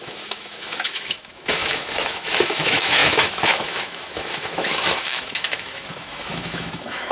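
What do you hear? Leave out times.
Model box packaging being handled: irregular rustling and crinkling with many sharp clicks and taps.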